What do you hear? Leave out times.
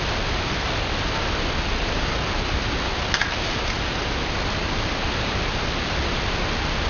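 Loud, steady hiss of background noise.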